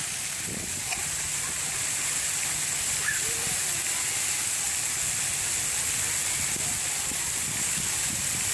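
Water jets of a splash-pad fountain spurting and splashing onto wet pavement, a steady rushing noise, with children's voices faintly in the background.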